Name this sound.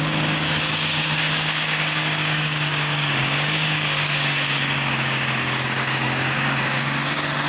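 tractor engine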